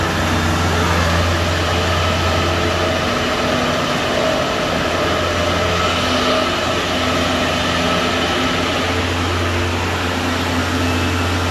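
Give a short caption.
Kubota DC-70 combine harvester's diesel engine running as the machine is driven.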